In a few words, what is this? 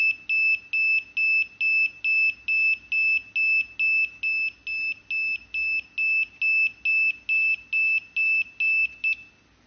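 buzzer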